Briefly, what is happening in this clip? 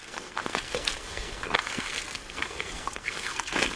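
Hand stirring and kneading damp fishing groundbait in a soft bucket: a continuous run of wet squishing and gritty crackling, with many small irregular clicks.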